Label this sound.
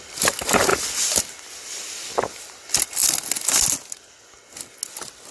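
footsteps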